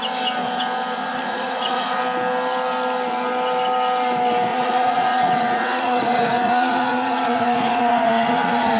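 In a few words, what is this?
outboard motor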